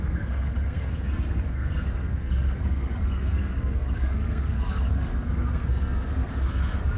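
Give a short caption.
A large flock of migrating wild geese calling as it flies over.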